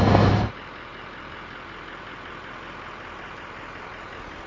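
Car driving on a dirt road, heard from inside the cabin as a steady low hum with road noise, cutting off abruptly under a second in. After that only a faint steady hiss remains.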